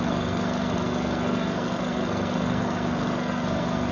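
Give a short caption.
Cine film projector running: a steady motor hum with a fast, even mechanical chatter from the film mechanism.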